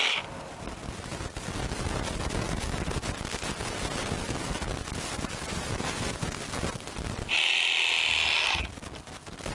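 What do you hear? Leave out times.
Reciprocating saw cutting into the trunk of a thick pine tree at its base.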